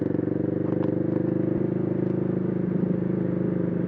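650R motorcycle engine running at steady revs, an even pitched drone with a fine regular pulse.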